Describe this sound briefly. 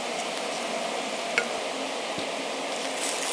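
Steady hum of food-factory machinery.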